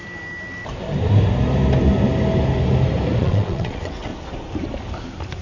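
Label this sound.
boat engine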